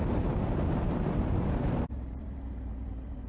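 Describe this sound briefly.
Yamaha Ténéré 700 parallel-twin engine running under way, with heavy wind noise on the microphone and an engine note that rises slowly.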